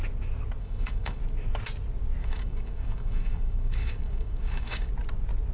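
Scattered light clicks and scrapes of a small pry tool and fingers working at a laptop's heatsink and internal parts, over a steady low hum.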